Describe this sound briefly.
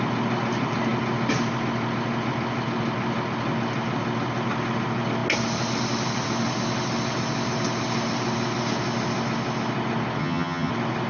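Heavy military truck diesel engine idling steadily.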